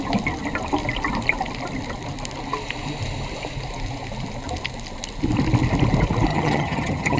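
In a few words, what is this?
scuba bubbles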